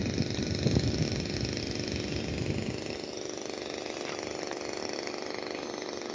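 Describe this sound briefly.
Radio-controlled helicopter flying on its first test flight, a steady rotor-and-motor hum with a faint high whine.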